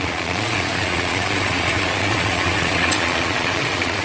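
Chicken adobo sauce simmering in a pan, a steady fizzy bubbling over a constant low hum.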